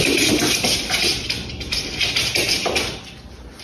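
A small dog's claws clicking rapidly on a hard wooden floor as it runs off, the clicks fading and stopping about three seconds in.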